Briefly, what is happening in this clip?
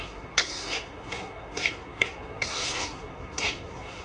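A metal spoon is scraping and stirring a dry, crumbly roasted-besan laddu mixture around a steel kadai.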